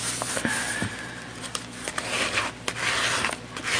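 Paper sliding and rustling under the hands on a tabletop, with a couple of soft taps about a second in.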